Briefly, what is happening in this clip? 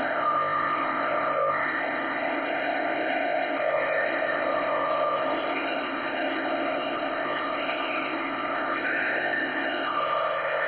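CNC wood router cutting carved patterns into a wooden board. The spindle runs with a steady whine over an even cutting hiss, and short tones of different pitch come and go.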